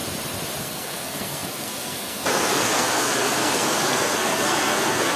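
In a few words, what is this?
river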